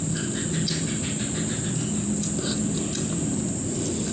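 Teeth biting and cracking at the hard shell of a bunya nut to open it: a few faint sharp clicks, about a second in, near two and a half seconds and just after three seconds. A steady high-pitched drone underneath throughout.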